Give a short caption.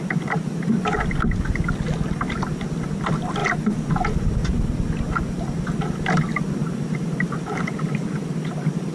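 Small waves lapping against the hull of an outrigger canoe, with scattered light clicks and knocks and an occasional low rumble.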